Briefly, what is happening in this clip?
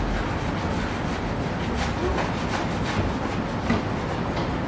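A cloth rubbing fine cutting compound into car paint by hand, a soft scuffing with faint strokes over a steady background hiss.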